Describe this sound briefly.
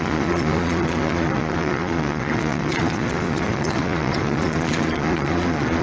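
Telehandler crane's diesel engine running steadily, with light metallic clinking of mast rigging wires and fittings being handled.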